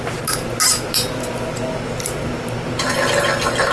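A few sharp clicks in the first second or so, the loudest about a second in. Then, about three seconds in, red wine pouring from a bottle into a large Riedel New World Pinot Noir wine glass.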